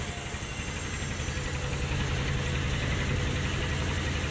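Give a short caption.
Large band saw running steadily as it rips a poplar log lengthwise: a constant machine hum with the hiss of the blade cutting through the wood.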